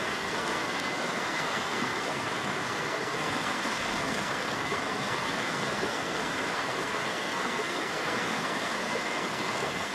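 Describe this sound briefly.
Shallow river running over a rocky bed, giving a steady, even rush of water with no breaks.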